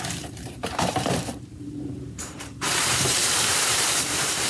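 Plastic bag crinkling loudly as it is picked up and handled, starting about three seconds in, after a few light knocks.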